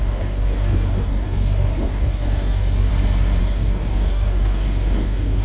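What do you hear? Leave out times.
Diesel engine of a Freightliner dump truck running with a steady low rumble, mixed with wind buffeting the microphone.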